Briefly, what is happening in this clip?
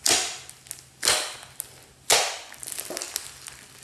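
Hands squeezing and pressing a large mass of glossy slime mixed with small foam beads: irregular squelches and sharp crackling pops come in bursts, with short pauses between squeezes.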